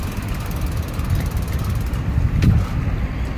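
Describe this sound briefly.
Street noise heard from a moving bicycle.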